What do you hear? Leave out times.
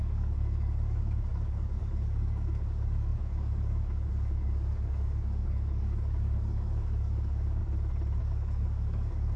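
Single-engine light aircraft's piston engine and propeller running, heard from inside the cockpit as a loud, steady low drone.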